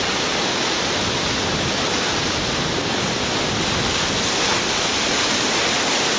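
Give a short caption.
Steady, loud rush of river whitewater churning into a rock-walled pool.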